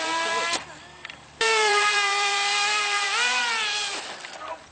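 A homemade foam RC plane's motor and propeller whining at a steady pitch. The whine cuts off abruptly about half a second in and comes back just as abruptly a second later. Near three and a half seconds in its pitch wavers up and down, then it dies away.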